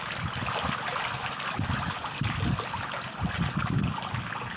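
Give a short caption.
Water splashing and trickling around a floating net fish cage as fish churn the surface taking feed, with irregular low knocks of water against the cage and its floats.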